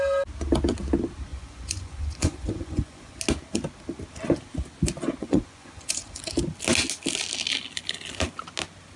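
Fine strands of hot-glue web crackling and snapping as a playing card coated in them is handled and pulled free, in irregular small snaps with the sharpest about seven seconds in. In the first half-second a steady whine from the web shooter cuts off.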